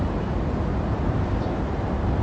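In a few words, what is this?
ambient rumble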